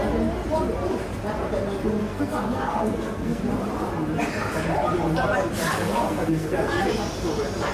place du marché couvert
Snack Bar Animé Conversations-Vaisselle-Chaises_St Denis 10H